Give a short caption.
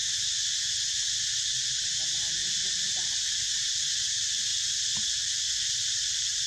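Steady, unbroken high-pitched drone of an insect chorus.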